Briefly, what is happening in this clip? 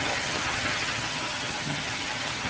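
Flour-coated chicken pieces deep-frying in hot oil: a steady sizzle.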